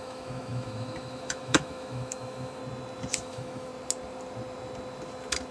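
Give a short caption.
Scattered light clicks and taps at irregular intervals as the opened iPod Color's metal back case and front shell are handled, over a steady faint hum.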